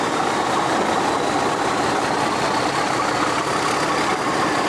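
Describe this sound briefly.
Class 31 diesel locomotive's English Electric V12 engine working as it hauls the train, heard close alongside the loco together with its wheels running on the track.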